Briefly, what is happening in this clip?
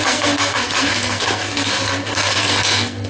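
Crisp, freshly fried potato chips rattling against each other and the wire of a mesh skimmer as they are shaken and tipped onto a plate.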